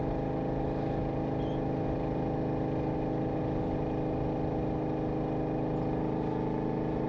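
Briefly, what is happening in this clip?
Detroit Diesel 12V71, a two-stroke V12, running steadily at constant revs as the Kenworth W900A cruises.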